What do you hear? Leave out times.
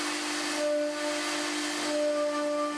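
Stone CNC router running with its spindle down on the workpiece.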